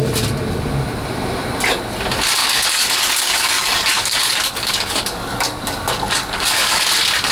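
A plastic bag of frozen broccoli being handled and folded, crinkling with an irregular crackle that gets busier about two and a half seconds in.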